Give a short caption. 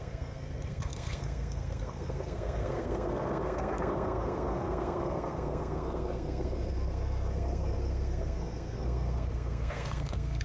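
A car running slowly as its tyre rolls over objects on asphalt.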